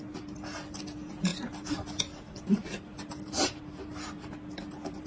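Close-miked eating sounds: chewing and mouth noises, with chopsticks clicking and scraping against a ceramic plate as many short sharp clicks. A steady low hum runs underneath.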